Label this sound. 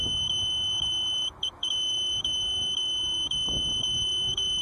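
quadcopter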